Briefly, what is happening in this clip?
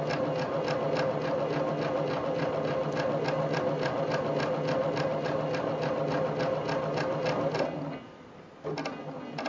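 Sewing machine running steadily during free-motion quilting, the needle stitching in a rapid, even rhythm.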